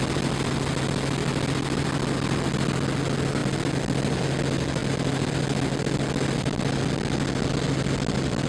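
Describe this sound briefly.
Helicopter in flight heard from inside the cabin.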